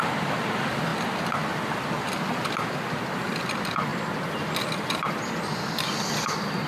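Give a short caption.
Haglöf increment borer being twisted out of a tree trunk by its handle.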